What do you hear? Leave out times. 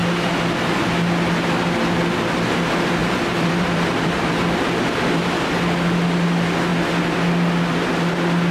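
Kawasaki R211A subway car standing at the platform, giving off a steady electrical hum over an even wash of station noise.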